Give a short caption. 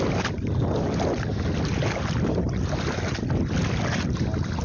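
Water sloshing and splashing around legs wading through waist-deep floodwater, with wind buffeting the microphone.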